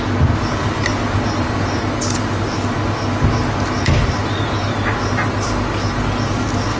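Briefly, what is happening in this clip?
Hand patting and smearing thin rakhal bread batter across a hot round metal griddle.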